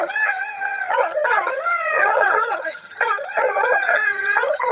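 Leashed hunting hounds whining and crying in long, wavering calls, several voices overlapping, straining with eagerness to be let loose on the boar.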